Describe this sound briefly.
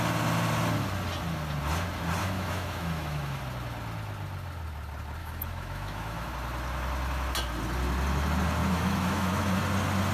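Tata 1612 4x4 truck's diesel engine running at a steady idle.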